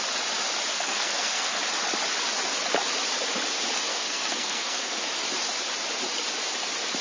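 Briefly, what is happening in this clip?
Small mountain stream trickling and splashing down over rocks: a steady, even rush of water.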